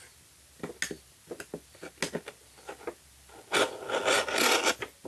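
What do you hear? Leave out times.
A blade cutting a door opening through the wall of a model building: irregular scraping, slicing strokes.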